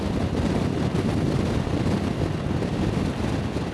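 Wind buffeting the microphone of a camera on a moving Honda Gold Wing motorcycle, with the bike's engine and tyre noise underneath as a steady low rumble.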